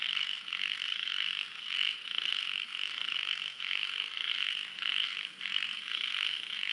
Chorus of three species of frogs, Microhyla fissipes, Polypedates braueri and Lithobates catesbeiana, recorded in a countryside road near a Lichi fruit plantation, at the elevation of 100m.